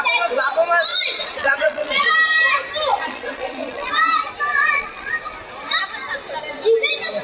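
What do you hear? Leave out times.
Children's voices speaking and chattering.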